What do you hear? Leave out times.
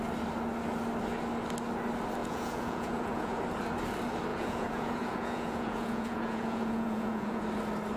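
AnsaldoBreda driverless metro train on Milan's line M5 running at speed through a tunnel, heard from inside the front car: a steady rumble of wheels on rail with a steady hum riding over it, which drops out briefly a couple of times.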